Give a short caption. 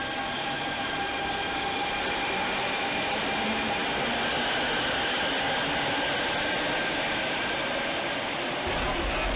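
Barcelona metro electric trains in an underground station.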